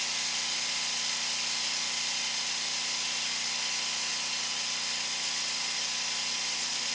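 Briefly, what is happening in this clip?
Sewer hydro-jetter running steadily: a constant machine drone with fixed tones and a high hiss, the engine-driven pump working at pressure while the jet head cuts roots in the sewer main.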